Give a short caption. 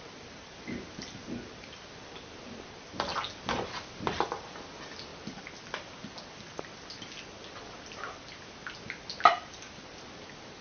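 A plastic spatula scraping and knocking against a stone-coated frying pan as sauce-coated fried pumpkin pieces are spooned onto a plate, with soft wet plops and scattered clicks.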